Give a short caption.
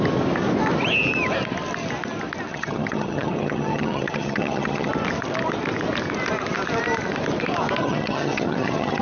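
Voices of players and spectators talking and calling out across a soccer field during play.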